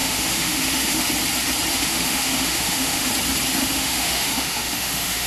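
Reverse-osmosis water purification system running in its rinse cycle after disinfection: a steady mechanical hum and rush of pump and water flowing to the drain, with a faint low tone throughout.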